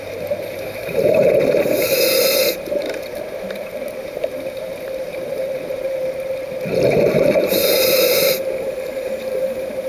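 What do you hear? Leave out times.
Scuba diver breathing through a regulator.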